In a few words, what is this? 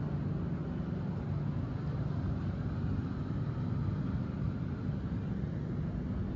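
urban noise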